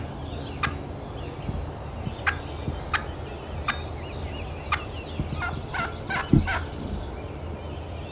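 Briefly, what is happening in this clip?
Young wild hen turkey clucking.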